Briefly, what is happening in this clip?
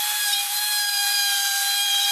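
Handheld high-speed rotary tool with a small bit cutting slots into a wood cylinder on a lathe: a steady high-pitched motor whine that wavers slightly in pitch, over the rasp of the bit in the wood.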